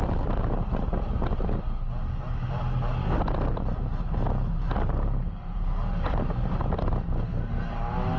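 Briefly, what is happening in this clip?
Compact demolition derby car's engine running loud inside the stripped cab, its pitch rising and falling as the driver works the throttle, with repeated sharp bangs and rattles of metal as the car hits and is hit.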